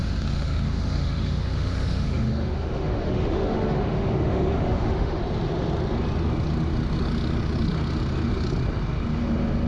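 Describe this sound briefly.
Side-by-side UTV's engine running on the move at trail speed, heard from the driver's seat with a steady rush of wind and tyre noise.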